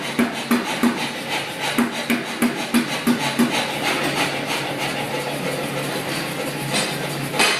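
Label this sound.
power hammer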